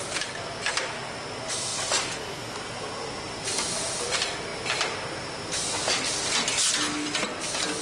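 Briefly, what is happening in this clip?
Vertical form-fill-seal bagging machine running through its cycle.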